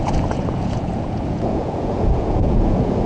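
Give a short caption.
Small ripples of shallow seawater lapping and trickling over rocks, with a light scatter of ticks, under wind noise on the microphone.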